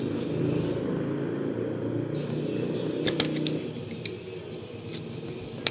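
Light clicks and taps of a smartphone being handled: a few around the middle and a couple near the end, over a steady low background noise.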